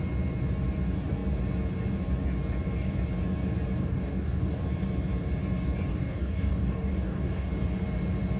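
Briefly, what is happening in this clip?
Cabin noise of an Embraer E195 climbing just after takeoff: its CF34 turbofan engines run at climb power as a steady rumble, with a faint steady whine on top.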